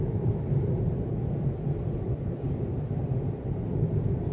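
Steady, low road and tyre noise inside the cabin of a Tesla Model 3 cruising at highway speed, about 66 mph.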